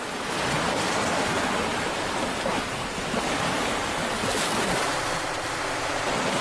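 Open water washing and splashing, a steady rushing noise like surf, with a brief louder surge about four and a half seconds in.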